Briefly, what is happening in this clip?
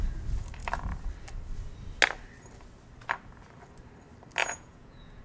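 Loose steel bolts, nuts and washers clinking as they are handled and sorted.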